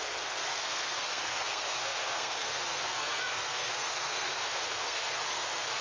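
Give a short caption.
Steady, loud rushing and churning of muddy floodwater surging down a canal swollen by heavy rain.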